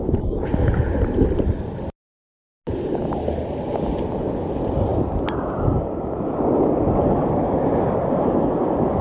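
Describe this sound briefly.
Whitewater river rapids rushing and splashing around a kayak, heard from a camera at the waterline.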